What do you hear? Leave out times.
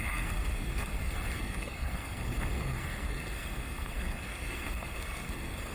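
Low, steady rumble of water and wind around an inflatable boat.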